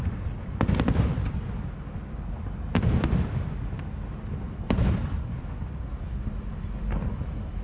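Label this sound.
fireworks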